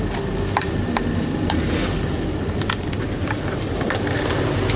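Low steady background hum with a handful of sharp, scattered clicks, one of them a quick double click about a second in.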